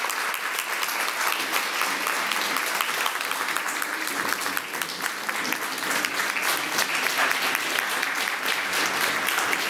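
Audience applauding: many hands clapping in a steady, dense patter that cuts off suddenly near the end.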